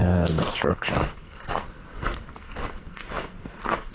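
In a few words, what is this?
footsteps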